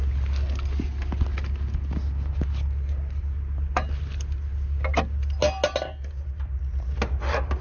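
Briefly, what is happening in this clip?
Small metal clicks and clinks from handling a capacitor and its mounting hardware, over a steady low hum.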